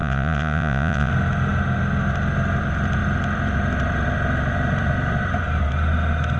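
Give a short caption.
Motorcycle engine running steadily at cruising speed through a road tunnel, with wind and road noise.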